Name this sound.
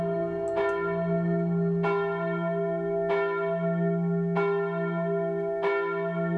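church bell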